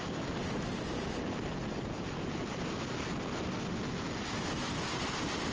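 Small Baltic Sea waves breaking and washing up onto a sandy beach in a steady wash of surf, with wind buffeting the microphone.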